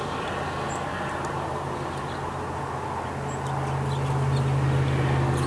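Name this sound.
engine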